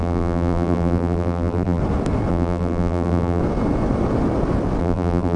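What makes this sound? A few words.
motorcycle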